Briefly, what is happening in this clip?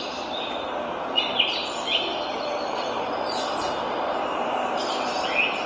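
Forest birdsong from a nature video: repeated chirps and short falling whistles over a steady background hiss, played to demonstrate the TV's Dolby Audio sound.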